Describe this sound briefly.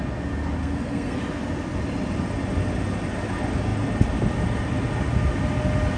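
Electric passenger train of double-deck coaches with an EU47 electric locomotive rolling past on the rails, a dense rumble of wheels and bogies under a steady high electric whine.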